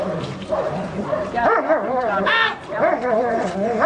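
Dobermann giving a string of short, high-pitched yips and whines, worked up during protection bite work.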